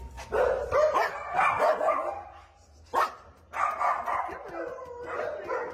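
Dog barking and yipping in two bouts, with a short lull about three seconds in.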